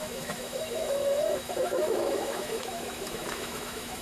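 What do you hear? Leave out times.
Greased steel camshaft being slid by hand into the cam bearings of a bare Ford 396 FE V8 block.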